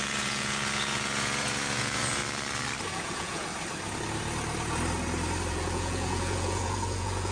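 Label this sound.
engine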